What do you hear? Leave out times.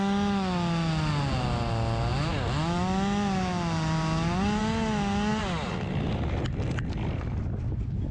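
Top-handle chainsaw cutting into a pine trunk, its engine pitch dipping and rising as it loads up in the cut.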